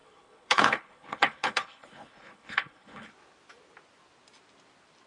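Small RC transfer-case parts (a gear, a pin, ball bearings) being handled over a plastic parts organizer: a quick cluster of clicks and taps about half a second in, a few more over the next two seconds, then faint scattered ticks.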